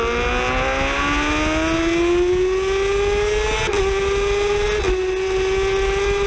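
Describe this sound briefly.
Racing motorcycle engine heard from on board at high revs, pulling hard with quick upshifts that briefly drop the pitch.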